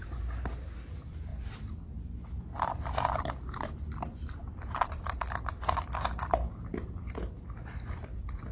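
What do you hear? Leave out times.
A German Shepherd dog eating dry kibble from a stainless steel bowl, with irregular crunching and chewing throughout.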